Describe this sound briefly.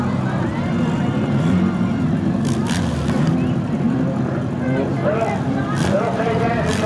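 Demolition derby cars' engines running, the pitch wavering up and down with light revving, under a crowd's voices.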